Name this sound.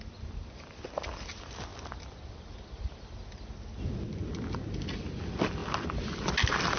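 footsteps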